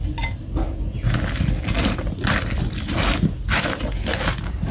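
Slices of ambarella dropping into a stainless steel bowl of salted crab, then chopsticks tossing the mix and clicking against the metal bowl over and over.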